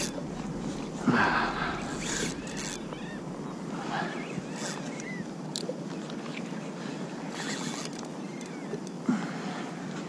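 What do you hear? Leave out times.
Water splashing and lapping around a kayak, with wind on the microphone.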